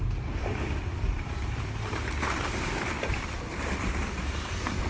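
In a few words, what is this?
ball pit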